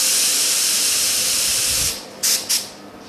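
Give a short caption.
Gravity-feed spray gun spraying reduced polyester primer, its compressed air hissing with each trigger pull.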